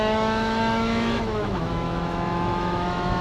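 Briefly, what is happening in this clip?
Spec MX-5 (NC Miata) 2.0-litre four-cylinder engine under racing load, revs climbing steadily in each gear.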